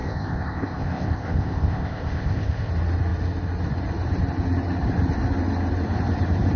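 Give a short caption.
Kubota DC93 combine harvester running steadily while it cuts rice, its diesel engine and threshing machinery humming and growing gradually louder as it approaches.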